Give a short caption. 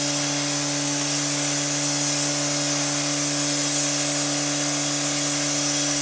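Standing LMS Black 5 4-6-0 steam locomotive hissing steadily, with a continuous low drone underneath that holds throughout.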